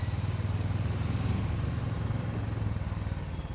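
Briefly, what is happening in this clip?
Small motorcycle engine running steadily with a low, fast, even beat, heard from the rider's own bike while it moves along the street.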